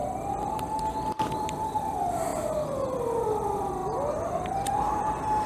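A single wailing, siren-like tone: it sweeps up and holds, slides slowly down over about two seconds, then sweeps quickly back up about three and a half seconds in and holds again.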